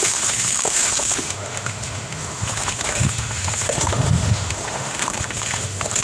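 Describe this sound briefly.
Water sloshing and splashing irregularly in a plastic basin as hands rub, dip and crumble a soft sand-cement block in it.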